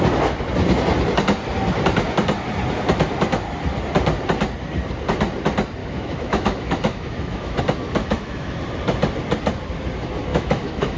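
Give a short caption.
JR Utsunomiya Line commuter electric train pulling into a station at moderate speed: its wheels beat out a long run of clacks over the rail joints.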